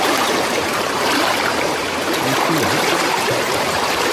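Fast mountain stream flowing, a steady rush of water.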